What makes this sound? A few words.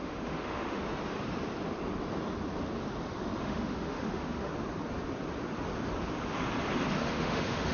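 ocean waves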